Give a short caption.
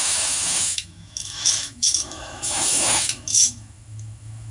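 Gravity-feed airbrush spraying paint onto a crankbait, a steady hiss of air and atomised paint.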